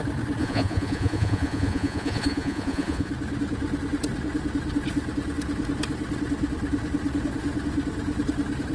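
A steady engine-like drone, with a few short metallic clicks from hand tools on the bolts of a truck's clutch pressure plate.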